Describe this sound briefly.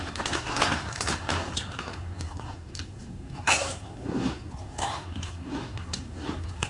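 Dorito tortilla chips being bitten and chewed: clusters of crisp crunches with quieter stretches of chewing between.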